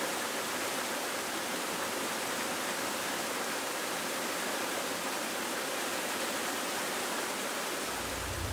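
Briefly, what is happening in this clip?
Water gushing through the open paddles of a canal lock's top gates into the chamber, a steady loud rush as the lock fills.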